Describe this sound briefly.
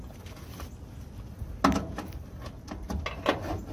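Half-inch cordless impact wrench hammering on the top bolt of a semi truck's front shock absorber to take the nut off.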